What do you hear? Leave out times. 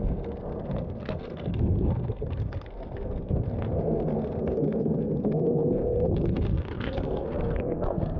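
Muffled underwater noise picked up by a submerged GoPro: a low rumbling wash of water with scattered clicks and gurgles.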